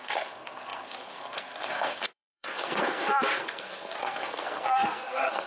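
Footsteps and rustling in dry brush and leaf litter, then a brief dropout in the sound, followed by a man's short strained cries and grunts amid scuffling on the ground.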